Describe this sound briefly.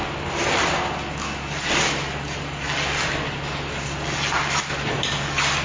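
Irregular scraping and knocking of a steel multi-gym frame being shifted and adjusted by hand, over a steady low hum.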